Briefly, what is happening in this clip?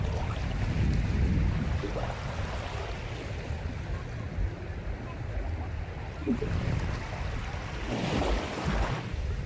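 Sea waves breaking and washing in.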